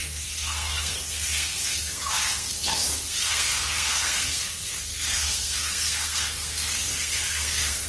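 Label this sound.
shower spray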